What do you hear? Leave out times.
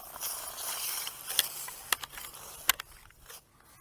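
Footsteps rustling through dry leaves and grass.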